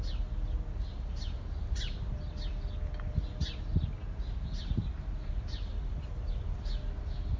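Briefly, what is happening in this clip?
Small birds chirping.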